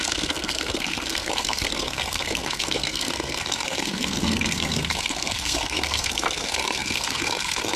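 Water running steadily from a yard hydrant's spigot and trickling onto the ground, with a few small clicks of bottles being handled.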